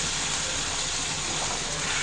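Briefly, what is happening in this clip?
Water splashed on a hot non-stick pan hissing and sizzling as it boils off, which brings the pan's temperature down.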